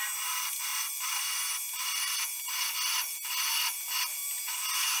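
Drill bit cutting into a steel rebar blank, a high scraping hiss with a steady whine that swells and eases every half second or so as the bit bites and curls off chips.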